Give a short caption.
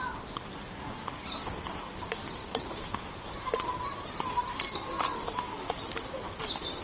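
Birds chirping and calling at intervals.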